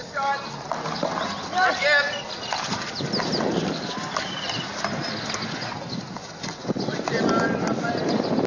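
Field hockey sticks striking a hard ball: several sharp cracks spaced irregularly, with players' shouted calls between them.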